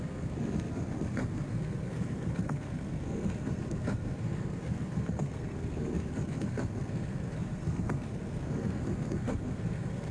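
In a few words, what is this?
rumble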